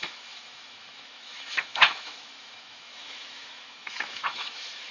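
Glossy photobook pages being handled and turned: paper swishes and rustles, with a sharp snap about two seconds in and a cluster of softer rustles near the end.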